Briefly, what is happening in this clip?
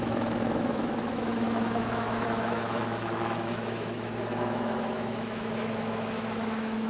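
Twin-turbine Sikorsky S-76 air-ambulance helicopter lifting off and climbing away, its rotor and turbine sound with a steady whine.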